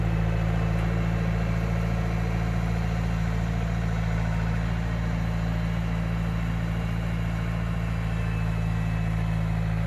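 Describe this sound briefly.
Engine of a small tracked farm machine running steadily.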